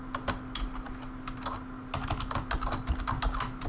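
Keystrokes on a computer keyboard as a password is typed: a few scattered key clicks in the first second, then a quicker run of typing from about halfway.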